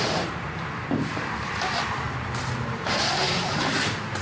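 Joint compound being drawn and scraped smooth over paper joint tape on a gypsum board seam, in a few scraping strokes, the loudest about three seconds in.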